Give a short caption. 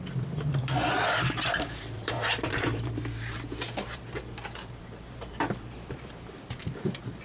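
Paper trimmer's sliding blade cutting a strip of cardstock.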